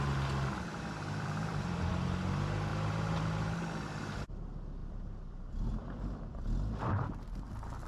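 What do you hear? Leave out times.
Daihatsu Hijet mini truck's engine revving up and down repeatedly as the truck, stuck in mud, tries to drive out under its own power.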